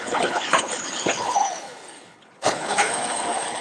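Electric-converted John Deere 140 garden tractor driving in low gear: its 48-volt electric axle motor whines, falling in pitch about a second in as it slows, with scattered clicks and knocks. The sound fades out, then cuts back in about two and a half seconds in with a steady whine.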